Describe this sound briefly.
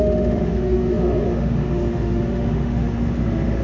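Electric train's inverter and traction-motor whine, heard from inside a passenger car.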